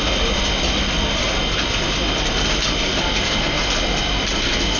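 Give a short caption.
Cotton candy machine running, its motor spinning the heated head that throws out pink sugar floss: a steady mechanical whir.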